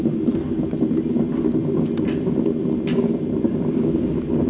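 A steady low drone, with a couple of sharp clicks a little after two seconds and again about three seconds in.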